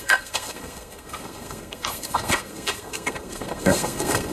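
Scattered small clicks and taps of a hand tool and gloved hands working on metal transmission cooler lines and their rubber hoses, with a sharp click a little after the start and another about two and a half seconds in.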